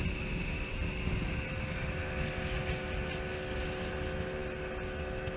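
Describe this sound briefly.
Outboard motor driving a small boat at speed, with rushing water and wind buffeting the microphone.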